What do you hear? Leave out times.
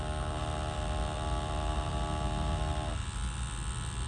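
Tattoo machine running steadily, a constant electric hum, as it lines a design on practice skin.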